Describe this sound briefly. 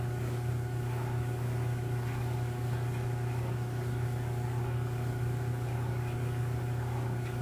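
Stacked laundry-centre clothes dryer running with its door open, its drum tumbling a sheet. A steady hum.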